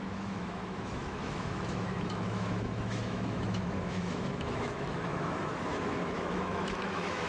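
Diesel freight locomotive approaching, its engine running with a low, steady drone over the rumble of the train on the rails.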